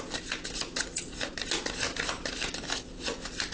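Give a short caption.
Tarot deck being shuffled by hand.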